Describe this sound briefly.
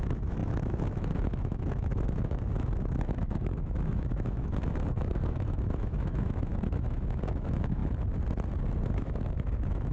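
Motorcycle cruising steadily at road speed, heard as a loud, constant low rumble of wind buffeting the camera's microphone with the engine's drone underneath.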